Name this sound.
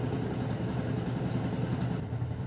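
washing machine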